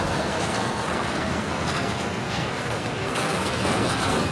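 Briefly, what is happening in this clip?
CSX intermodal freight train rolling past, its cars' wheels clacking over the rail joints in a steady, continuous run of noise.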